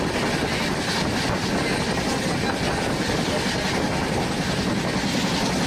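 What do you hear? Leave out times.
Indian Railways passenger train running at speed, heard from an opening in the coach's side: a steady rumble of wheels on the rails mixed with rushing wind.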